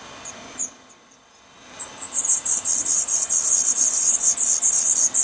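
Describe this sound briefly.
Black redstart nestlings begging.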